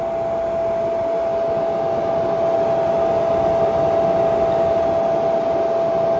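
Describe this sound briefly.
Steady electrical whine over a fan hiss from a G540 four-axis stepper controller powering NEMA 23 stepper motors.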